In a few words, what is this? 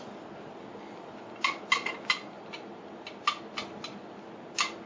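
metal bolts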